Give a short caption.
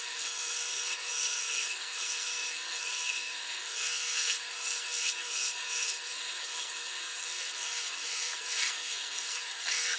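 Wood lathe spinning a wooden handle blank while a turning chisel cuts it: a faint, steady hissing scrape of the cut as shavings peel off.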